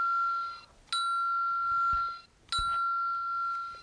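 A bell rung three times, about every second and a half, each a clear single high ring held for more than a second before it stops.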